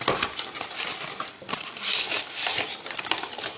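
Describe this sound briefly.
Paper packaging of a watch box rustling and crinkling as it is handled, with many small clicks.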